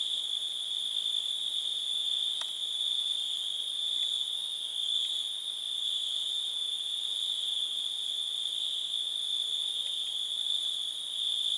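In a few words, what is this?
crickets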